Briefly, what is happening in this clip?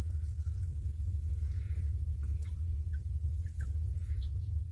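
A steady low rumble throughout, with faint clicks and rustles of a cardboard juice carton being opened and handled.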